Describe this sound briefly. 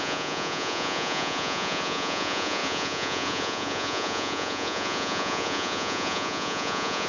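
1950s Massey Ferguson tractor's engine running steadily while the hydraulic three-point hitch lifts a loaded rear ballast box.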